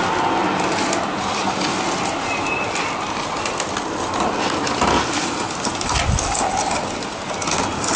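Light rustling and small clicks and knocks of an artificial wreath being handled and hung on an adhesive hook on a front door. A bird calls faintly in the background.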